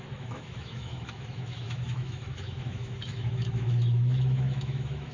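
A low, steady engine hum that swells louder about three and a half seconds in, with faint light clicks from metal lock parts being handled.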